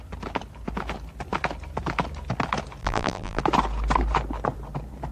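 Horse hooves clip-clopping: a quick, uneven run of hoof strikes that grows louder toward the middle and then thins out.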